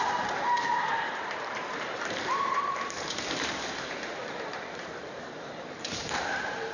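Kendo fencers' kiai: several drawn-out shouts, one lasting over a second near the start, another about two seconds in and more near the end, mixed with sharp clacks and knocks of bamboo shinai and footwork on the wooden floor, echoing in a large hall.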